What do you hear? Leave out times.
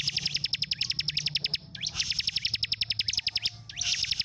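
Bar-winged prinia (ciblek) singing in bouts of fast rattling trills of high notes.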